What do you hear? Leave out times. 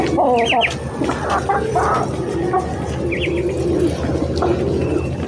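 Backyard poultry.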